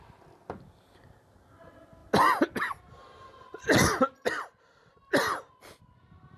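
A man coughing three times, each a harsh double cough, from about two to five and a half seconds in.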